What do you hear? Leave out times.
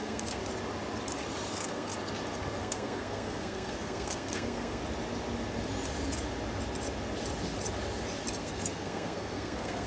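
Small laptop cooling fan running after repair, a faint steady whir.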